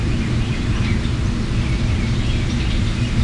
Soundscapes > Nature
Backyard Tree Frog May 13 2025 vTWO
A very nice surprise as I was going through this recording from a friend's backyard on a very pleasant, mildish-early spring day. A very vocal tree frog decided to "sing" out several times during the mid-morning. Now they are quite capable of producing a very loud call, but still, the loudness of this call-out has me thinking that the tree frog was very close to my recording set up. Recorded on May 13 2025 in Carbondale, a small town in southern Illinois using my Zoom F4 and one Lom UsiPro Omnidirectional microphone.
Field-recording, Frog, Nature, Naturesound